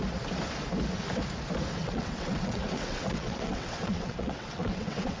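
Wind buffeting the microphone: a steady rushing noise with a low rumble that rises and falls unevenly.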